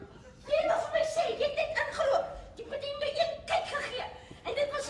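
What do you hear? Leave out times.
Actors speaking on stage, with some chuckling.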